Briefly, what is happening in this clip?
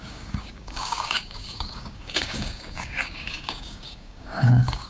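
Printed card stock being handled, folded and pressed into place: faint crinkles and crackles with scattered light ticks.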